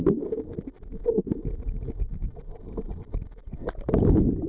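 Muffled underwater rumble and sloshing of pool water around a Kodak PlaySport ZX3 waterproof camcorder held below the surface. Louder surges come right at the start and again about four seconds in.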